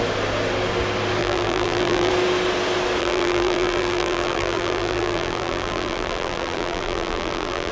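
Steady rushing hiss with a low hum and a faint held tone underneath, and a few low bumps near the end.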